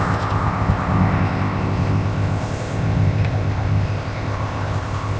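Steady low hum of street traffic, vehicle engines running.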